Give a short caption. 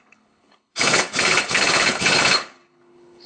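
Impact wrench on its first power setting, hammering the variator nut tight onto a scooter's crankshaft: a short burst.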